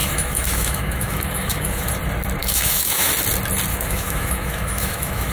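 Dry raffia strands rustling as they are handled and ripped apart into thin pieces, with one louder rasping tear about two and a half seconds in.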